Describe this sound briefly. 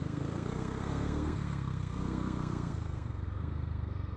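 Royal Enfield Classic 350's single-cylinder engine running as the motorcycle rides off into traffic.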